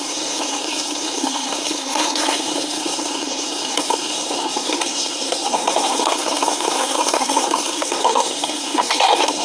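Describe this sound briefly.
Hand-winding 1.8 mm enamelled copper wire onto a ribbed 76 mm plastic pipe coil former on a wooden bench: irregular scrapes, clicks and taps as the wire is pulled round and the pipe is handled and turned. A steady hum runs underneath.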